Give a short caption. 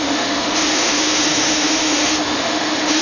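Paint spray gun on an air hose hissing as it sprays urethane paint.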